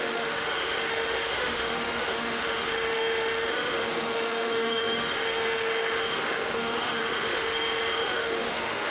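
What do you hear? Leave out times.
Hoover FloorMate hard-floor wet cleaner running steadily as it is pushed over the floor: a constant motor hum with a high whine above it.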